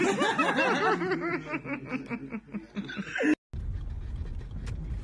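A person laughing in quick repeated snickering bursts, cut off abruptly a little over three seconds in. Then the steady low rumble of a car's cabin takes over.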